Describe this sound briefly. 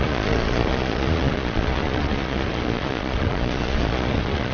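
Steady rain falling on a vehicle's roof, heard from inside the cab, over a low steady hum.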